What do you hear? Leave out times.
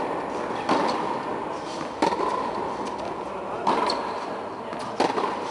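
Tennis rally.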